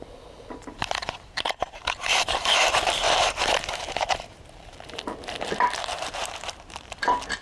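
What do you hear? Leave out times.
Hand tools and metal parts being handled: scattered clicks and clinks, a couple with a short metallic ring.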